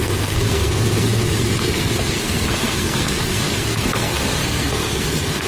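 Light rain falling on dense foliage, with scattered drops ticking, over a steady low rumble of wind on the microphone.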